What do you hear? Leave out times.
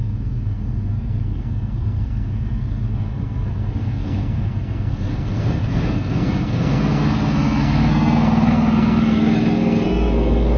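Classic and muscle cars driving past one after another, their engines running loud with strong low exhaust notes.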